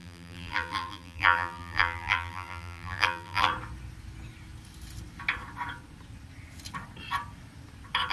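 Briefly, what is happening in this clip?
Chickens clucking in short runs of calls.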